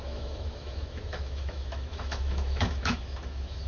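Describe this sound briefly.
Domestic cats moving about.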